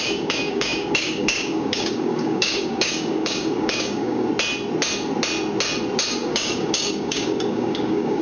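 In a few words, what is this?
hammer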